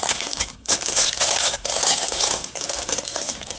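Packaging being handled and unwrapped, crinkling and rustling with irregular small crackles.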